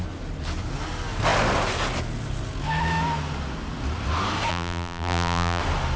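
Car engines running with tyres skidding, in several swells of engine and tyre noise, with a short high tyre squeal about halfway through.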